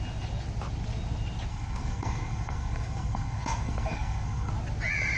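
Tennis racket striking the ball and the ball bouncing on the hard court: sharp pops a second or more apart, the loudest about three seconds in, over a steady low rumble. Near the end comes a short high wavering call.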